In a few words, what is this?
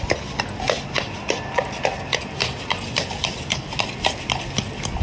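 horse hooves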